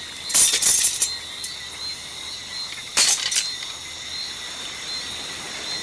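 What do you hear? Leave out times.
Crickets chirping steadily in a high-pitched chorus.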